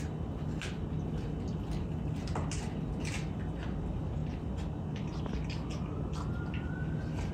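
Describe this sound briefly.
Bull terrier chewing a raw quail: irregular wet crunches and sharp clicks of teeth on small bones.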